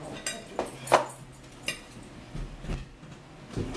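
Dishes and cutlery clinking and knocking on a table a few separate times as people eat, the loudest clink with a short ring about a second in.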